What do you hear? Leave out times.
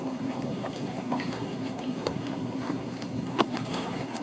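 A dog gnawing and chewing a raw beef rib bone: scattered clicks and crunches of teeth on bone.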